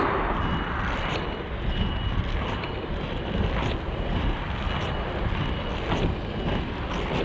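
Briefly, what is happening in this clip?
FR325 inline skate wheels rolling over rough asphalt: a steady gritty rolling noise with regular faint clicks from the strides, and wind rumbling on the microphone.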